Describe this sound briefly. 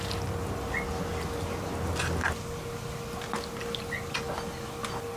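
Spoon clicking and tapping against a clay pot and a stone mortar while coconut milk and ground spice paste are scooped between them.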